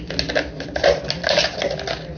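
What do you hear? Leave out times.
Fingertips crinkling, scratching and tapping a foil seal stretched over a plastic tub, a dense run of crackles and clicks as the foil is pressed in and crumpled.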